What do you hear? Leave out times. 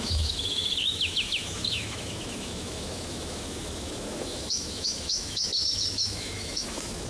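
Outdoor country ambience of birds chirping and trilling in several short bursts.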